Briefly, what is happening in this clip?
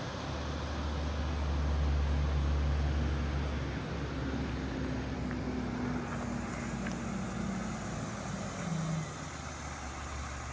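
Diesel garbage truck working along the street: its engine runs and revs.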